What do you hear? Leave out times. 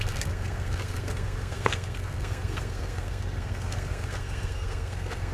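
Harbour ambience: a steady low rumble with scattered faint ticks over it.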